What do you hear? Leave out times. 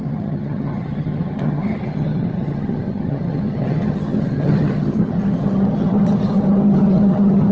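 Oslo Metro train pulling out of an underground station.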